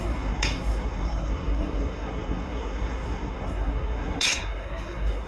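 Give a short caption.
Metal utensils clinking against dishes: about five sharp, separate clinks.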